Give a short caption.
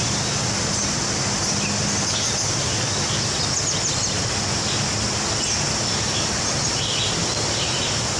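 A steady, high-pitched chorus of insects.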